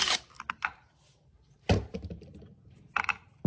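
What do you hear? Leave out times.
Rusty socket-head bolts on a hoverboard's wheel-motor bracket being turned out with a hex key.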